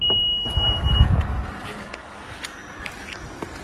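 Power tailgate of a 2017 Honda Pilot set closing by its close button: a single steady high warning beep about a second long, over the low hum of the tailgate motor that fades out after under two seconds.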